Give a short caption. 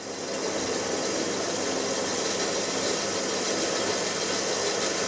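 A few light clicks and knocks of handling.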